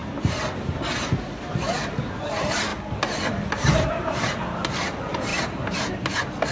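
A hand scraper blade dragged in repeated strokes down the boards of a timber tongue-and-groove door, scraping off lead paint softened by chemical stripper. The strokes come faster toward the end.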